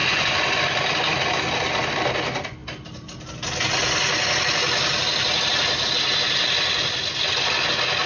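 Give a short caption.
Wood lathe running while a gouge cuts into a spinning walnut bowl blank.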